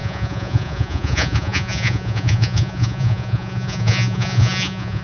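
Diesel multiple unit engines running with a steady low drone. Scattered short scrapes and clicks sit on top of it between about one and four and a half seconds in.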